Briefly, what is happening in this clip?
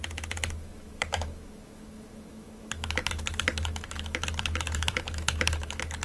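Fast, continuous typing on a mechanical keyboard: an aluminium-cased Monstargear X0 K80 with lightly lubed Durock POM switches, sandwich mounted with no sound dampening, giving a clacky sound.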